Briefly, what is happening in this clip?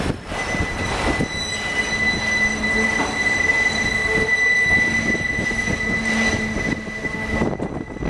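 Freight train rolling past on a curve. Steel wheels squeal in several long, steady high-pitched tones as the autorack cars go by, over the rumble and clatter of the cars.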